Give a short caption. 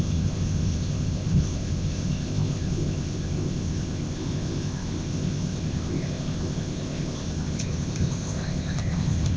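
Truck engine droning steadily inside the cab as it accelerates along a highway, with road noise.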